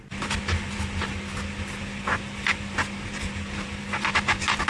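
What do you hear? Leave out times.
A kitchen knife scraping chopped vegetables across a plastic cutting board and onto a plate.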